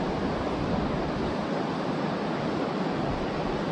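Steady rush of river water running over a riffle of rapids.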